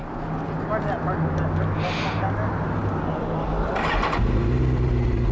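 Suzuki GSX-R750 inline-four sport bike idling. About four seconds in, its note steps up slightly and grows louder.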